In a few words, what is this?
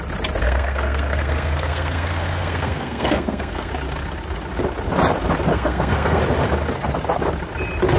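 backhoe loader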